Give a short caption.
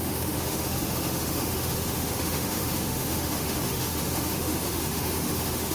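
International Harvester 321 combine harvester at work cutting wheat, heard from the operator's seat. Its engine and threshing machinery make a loud, steady drone with a deep hum underneath, unchanging throughout.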